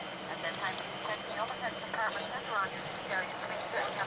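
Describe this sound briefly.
People talking over the steady hum and constant high whine of an airliner's cabin as it taxis after landing.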